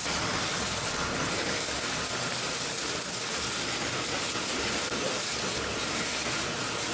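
Soft rustling and scratchy rubbing as hands pull apart wads of fiberfill stuffing and push them into a sewn fabric toy body, with light irregular scratches.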